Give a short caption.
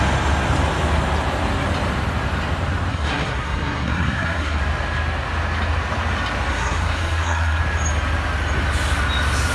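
Heavy diesel truck engines at close range: a Peterbilt truck pulls through, its engine note stepping up and down as it works through the gears.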